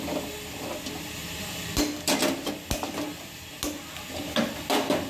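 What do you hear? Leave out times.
A metal utensil clinking and knocking against a metal kadai on a gas stove: a string of irregular sharp taps.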